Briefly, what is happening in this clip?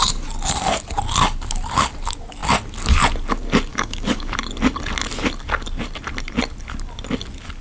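Close-miked chewing of a crunchy snack.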